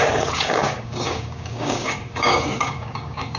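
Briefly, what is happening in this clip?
Two people eating ramyun noodles and gimbap: chewing and slurping, with chopsticks clicking against bowls.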